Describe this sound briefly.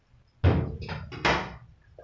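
Metal spatula clanking and scraping against an aluminium wok as chicken feet are stirred.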